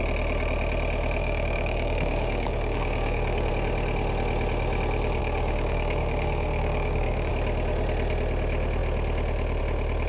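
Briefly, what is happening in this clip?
McCormick International 432 tractor engine idling steadily.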